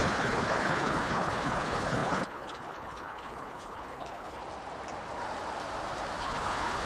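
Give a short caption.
Hurricane Sandy's gusting wind buffeting the microphone: a loud rushing noise that swells and fades in long gusts.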